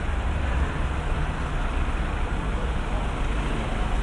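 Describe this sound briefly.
Road traffic: motor vehicle engines running and passing steadily, with a deep engine hum throughout.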